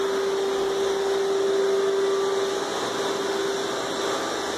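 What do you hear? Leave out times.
Wet/dry shop vacuums running steadily while sucking up floodwater.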